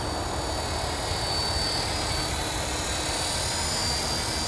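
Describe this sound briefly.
Align T-Rex 450 radio-controlled electric helicopter in flight: a steady high whine from the motor and gearing over the rush of the rotor.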